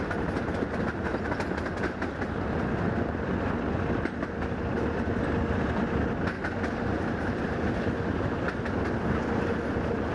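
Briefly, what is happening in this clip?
Diesel-electric freight locomotive (Romanian 060-DA, Sulzer engine) running steadily with a heavy freight train, its engine a steady drone mixed with wheel and rail noise. The wheels clatter over rail joints.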